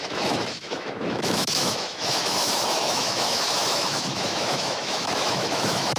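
Strong tropical-storm wind buffeting the nest camera's microphone as a loud rushing roar. It comes in uneven gusts at first, then holds steady and strong from about two seconds in.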